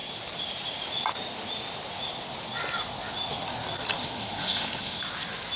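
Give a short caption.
Water trickling and pouring.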